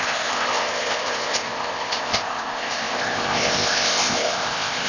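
Walk-behind gasoline lawn mower engine running steadily while mowing, getting louder about three and a half seconds in as the mower comes closer. Three sharp clicks sound about a second and a half to two and a half seconds in.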